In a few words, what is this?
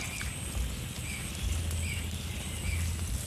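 animal chirp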